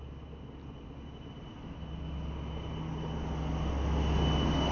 Gare Etaples Le Touquet, Pl. de la Gare, Étaples, France - Gare ferroviaire d'étapes-Le Touquet
Gare ferroviaire d'Étaples - Le-Touquet
ambiance sur le quai - départ et arrivée des trains et annonces